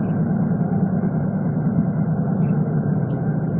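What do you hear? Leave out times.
Low, steady rumble of the approaching train's General Electric AC4400CW-type diesel locomotives, still far off down the line.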